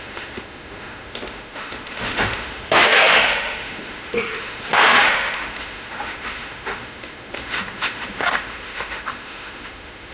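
A baseball smacking into leather gloves twice, about two seconds apart: sharp pops that ring on in the echo of a large indoor hall, as a pitch lands in the catcher's mitt and the throw comes back into the pitcher's glove.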